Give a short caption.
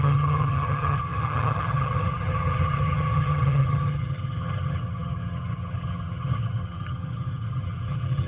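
Kawasaki ZRX1200R's inline-four engine running at mid revs. Its note rises and falls repeatedly as the throttle opens and closes through the bends, heard from the rider's seat behind the fairing.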